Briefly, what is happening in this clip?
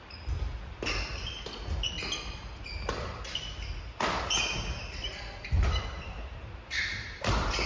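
Badminton doubles rally.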